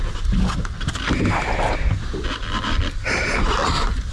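Hard, heavy panting breaths of an angler straining to hold a big fish on a bent rod, a few loud breaths in turn.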